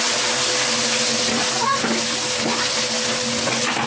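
Fish frying in hot oil in an iron kadhai, with a steady sizzle. A metal spatula stirs the pieces and clinks against the pan a few times, twice in quick succession near the end.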